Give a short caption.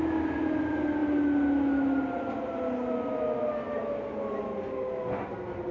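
Seibu 2000 series electric train heard from inside the carriage, running steadily with clicks from the rail joints.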